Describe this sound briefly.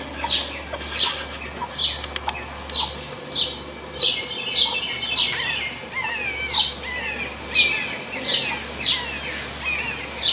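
Small wild songbirds chirping.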